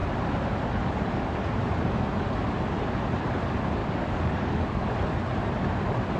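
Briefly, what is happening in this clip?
Mountain river rushing over rocks.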